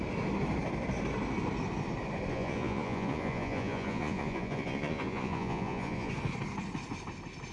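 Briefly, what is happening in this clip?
Freight cars of a long freight train rolling past close by: steady wheel-on-rail rumble and clatter.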